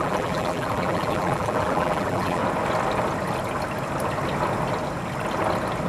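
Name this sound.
rain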